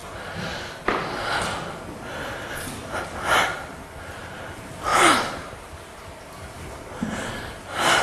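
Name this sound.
breathing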